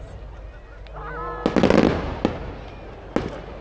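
Aerial firework shells bursting: a quick cluster of sharp cracking reports about two seconds in, then two single bangs, each with a short echoing tail. Just before the cluster there is a brief honk-like pitched sound.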